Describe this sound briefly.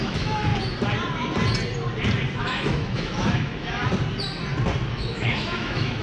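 A basketball bouncing on a gym floor again and again, with a steady background of chatter from players and spectators.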